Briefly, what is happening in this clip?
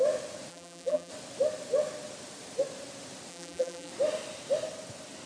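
Barking owl calling: a run of short, falling, dog-like hoots, many in pairs.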